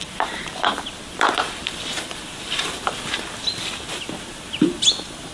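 Glass jars with screw-on lids clinking against one another and knocking on a wooden tabletop as they are handled. A few sharp clinks come about a half to one and a half seconds in, then only fainter knocks.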